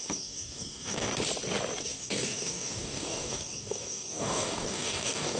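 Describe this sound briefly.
Steady high-pitched drone of forest insects, with four sharp knocks.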